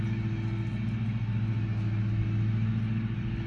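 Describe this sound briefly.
Steady low engine hum, like a motor vehicle idling.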